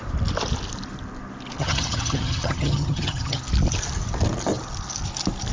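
Water splashing and trickling from a hooked bluefish being lifted at the side of a boat, with irregular knocks and rubbing from handling.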